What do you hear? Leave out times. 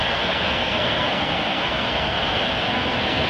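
Ocean surf breaking offshore and washing up the beach, a steady, even wash of noise with no single crash standing out.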